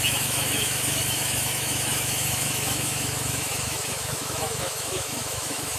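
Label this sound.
engine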